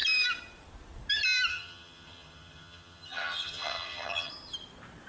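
Seagulls calling loudly overhead: two sharp squawking calls about a second apart, then a run of quieter calls over the last few seconds.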